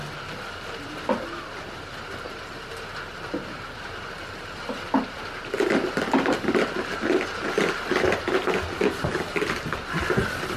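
Goats rustling and crunching in straw bedding close by: a dense run of irregular crackles starting about five and a half seconds in, over a steady faint hiss.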